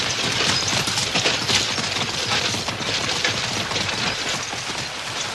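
Horse hooves clip-clopping with the rattle of a passing horse-drawn carriage, a dense run of irregular knocks that grows quieter in the second half.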